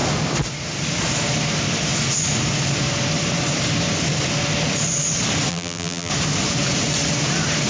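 Steady industrial din of a factory spray-painting line: a constant low machine hum under a rushing, hissing air noise. There is a single short knock about half a second in.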